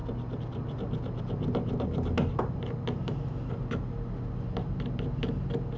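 A hand tool scratching and clicking against a smartphone's frame. It starts as a quick run of small, even ticks, then gives sharper, irregular clicks, the loudest about two seconds in, over a low steady hum.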